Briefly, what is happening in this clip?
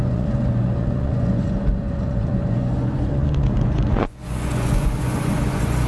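Ford 7610 tractor's four-cylinder diesel engine running steadily under load while pulling a three-furrow plough, heard from the cab.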